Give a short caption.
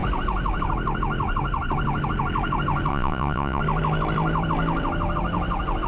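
Police car siren sounding a fast, rapidly repeating warble, heard from inside the pursuing car's cabin. The vehicle's engine hums steadily underneath.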